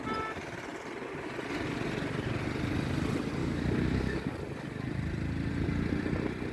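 Motorcycle engine running while riding along a road, with air and road noise. A brief high-pitched tone sounds about half a second in.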